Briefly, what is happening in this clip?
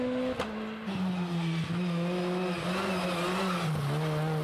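Rally cars driven flat out through tight asphalt hairpins. The engine note rises and falls in steps through the gears.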